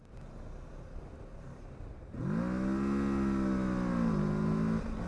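Kawasaki Versys 650's parallel-twin engine accelerating, growing suddenly much louder and echoing about two seconds in as the bike rides through an underpass. The engine note climbs fast, then drops in pitch twice near the end at gear changes and picks up again.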